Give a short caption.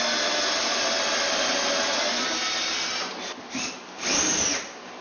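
Cordless drill boring pilot holes into a pine half-lap joint.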